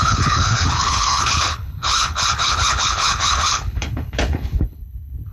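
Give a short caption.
Scalextric slot car running on a dirty plastic track, its small electric motor whining and rattling.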